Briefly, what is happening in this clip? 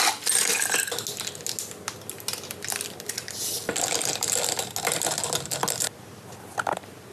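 Ice cubes clinking and clattering in a glass mug as a drink is mixed.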